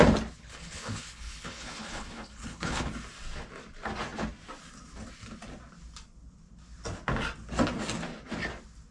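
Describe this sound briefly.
Plastic bubble wrap rustling and crinkling in about four short bursts as it is pulled and unwrapped.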